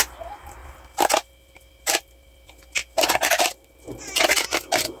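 Metal spoon scraping ginger-garlic paste out of a food processor bowl and knocking against the rim of a glass jar: irregular short clicks and scrapes, coming in denser runs in the second half.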